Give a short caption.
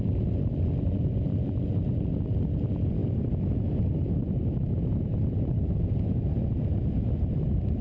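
Triumph Thruxton's parallel-twin engine running at road speed under a steady rush of wind.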